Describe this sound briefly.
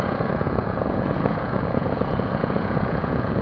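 Trials motorcycle engine running as the bike rides down a rocky trail, heard from on board, the level swelling and easing with the ride.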